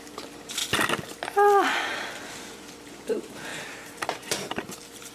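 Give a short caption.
Scattered clicks and knocks of small objects being handled.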